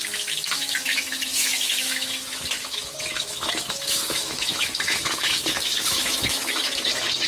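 White tofu frying in hot cooking oil: a steady sizzle with frequent crackles and spatters.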